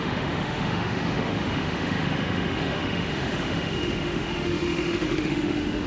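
A motor vehicle engine running over a steady outdoor rumble, with a clearer engine hum coming in about three and a half seconds in.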